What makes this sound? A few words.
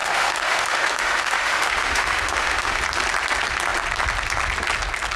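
crowd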